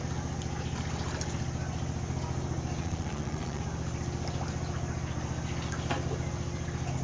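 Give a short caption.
Engine running steadily at idle: a low, even drone with a thin high whine above it and a few faint clicks.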